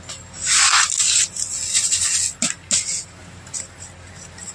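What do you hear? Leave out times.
Dry sand trickling and shaking into a rolled paper tube, a soft gritty hiss in a few spells.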